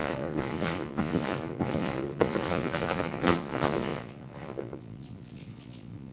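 Upturned plastic bowls being slid and shuffled over a wooden tabletop: a rubbing scrape with a few sharp knocks, stopping about three and a half seconds in.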